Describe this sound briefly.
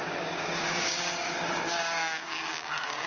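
A pack of compact stock cars racing, several engines running at once, their pitch rising and falling as the cars pass and work through the turn.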